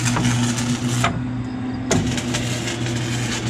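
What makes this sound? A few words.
welder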